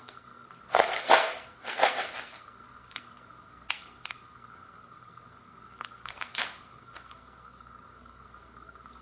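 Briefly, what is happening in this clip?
Handling noise from a crinkly snack bag and a clear plastic bowl of hard pretzel pieces: a few short bursts of crinkling and rattling, with small clicks between them.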